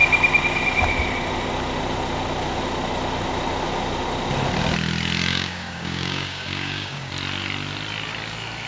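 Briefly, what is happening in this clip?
A motor engine running steadily.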